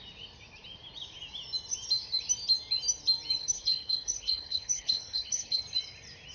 Soundscapes > Nature
Dawn chorus along railway line, great tit (Delamere Forest)
📍 Delamere Forest, England 08.04.2025 6am Recorded using a pair of DPA 4060s on Zoom F6 Birds identified by Merlin: Great Tit, Eurasian Wren, Common Wood Pigeon, Eurasian Blackbird
birdsong, dawn-chorus, nature, spring, forest, birds, field-recording